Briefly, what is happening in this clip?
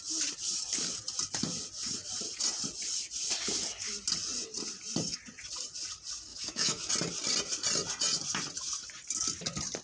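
Metal cooking pots being washed by hand: scrubbing and rubbing inside them, with clinks and knocks as they are handled and set down.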